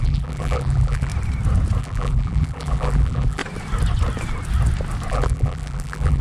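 Labrador retriever panting as it trots, heard close up from a camera harness on its back, with paws crunching on a gravel path and a low rumble on the microphone.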